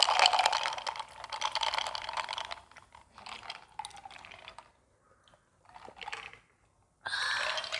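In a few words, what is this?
soda pour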